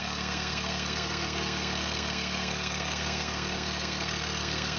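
Hero HF Deluxe's single-cylinder four-stroke engine running steadily at a raised idle. The air-fuel mixture screw is set at the point where the revs peak, the mark of the mixture being tuned for best mileage.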